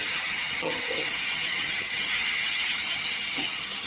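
Freshly added ground tomato paste sizzling in hot oil with onion and ginger-garlic paste in a non-stick kadai. It is a steady frying hiss that grows a little louder about halfway through.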